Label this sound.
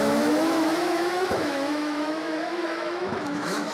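race car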